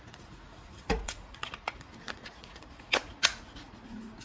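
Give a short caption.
Plastic selfie stick tripod being folded up by hand: an irregular string of sharp clicks and snaps as the tripod legs close, the telescoping pole slides in and the phone clamp folds down.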